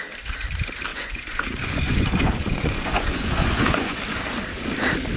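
Mountain bike rolling over a dirt trail: tyre rumble and rattling, with wind on the microphone, growing louder about one and a half seconds in.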